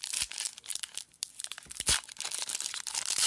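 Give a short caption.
Silver foil wrapper of a Panini Phoenix football card pack being torn open and crinkled in the hands.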